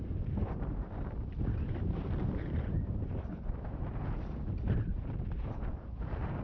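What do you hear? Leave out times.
Wind buffeting a helmet camera's microphone on a fast mountain-bike descent, with tyre noise on dirt and gravel and frequent short knocks and rattles as the bike runs over bumps.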